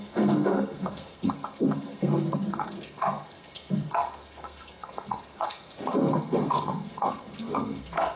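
A hand kneading and squeezing soaked soya chunks with chopped tomato and spice powder in a bowl, making many short, irregular wet squishing sounds.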